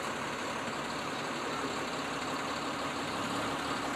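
Diesel engine of a Tata tipper truck idling steadily.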